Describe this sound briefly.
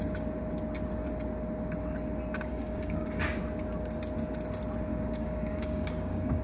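Turtle's claws clicking and scraping on a rock ornament as it scrambles to climb out of the water, many small irregular clicks, over a steady background hum with a constant tone.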